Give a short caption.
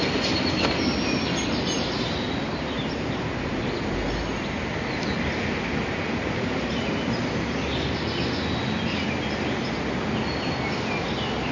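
Steady outdoor background noise with scattered short bird chirps throughout.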